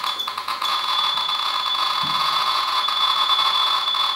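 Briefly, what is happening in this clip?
SV-500 Geiger counter with an SBT-10 pancake tube sounding a steady high-pitched alarm tone over a dense crackle of rapid counts, from a radioactive sample in a jar held to the probe.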